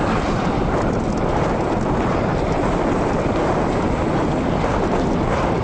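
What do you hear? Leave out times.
Wind buffeting the microphone of a camera riding on a moving mountain bike: a steady, loud rush of noise, heaviest in the low end, with no let-up.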